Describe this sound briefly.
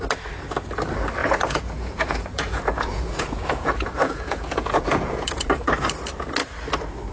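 Plastic centre-console trim of a Mercedes C-Class W206 being pried loose with a plastic trim tool: many irregular clicks, snaps and rattles of the trim and its clips coming free.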